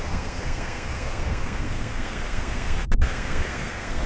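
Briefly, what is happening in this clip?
Wind buffeting the microphone, a gusting low rumble over a steady outdoor rush.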